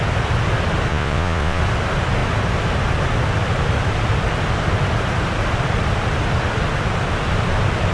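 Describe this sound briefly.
Steady rushing water, a dense even roar weighted toward the low end, with no separate drops or splashes standing out.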